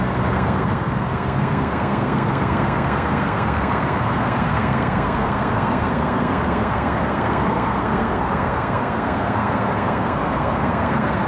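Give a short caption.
Steady background road-traffic noise.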